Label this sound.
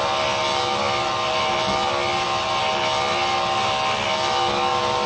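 hair clippers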